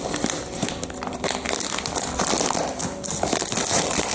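Clear plastic toy packaging bag crinkling and rustling as it is handled and cut open with scissors, in irregular crackly bursts.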